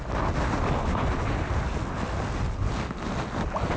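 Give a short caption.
Wind buffeting the microphone in irregular gusts over rushing, splashing river water.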